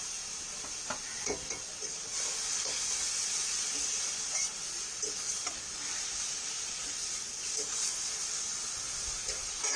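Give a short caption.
Young leafy greens (chhechi shak) sizzling in oil in a kadai as they cook down, with a steady hiss.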